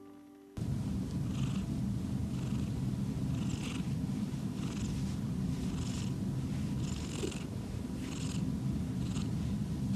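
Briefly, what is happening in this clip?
British Shorthair cat purring steadily while being scratched.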